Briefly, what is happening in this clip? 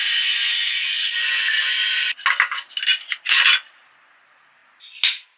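Mini benchtop table saw running and ripping a thin wooden strip.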